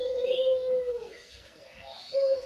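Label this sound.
dove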